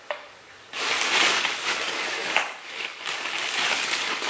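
Thin plastic bags rustling and crinkling as they are handled and rummaged through. It starts about a second in, after a single short click.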